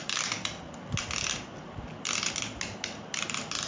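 Plastic Beyblade launcher ratcheting in four short bursts of rapid clicking, being readied for the next round.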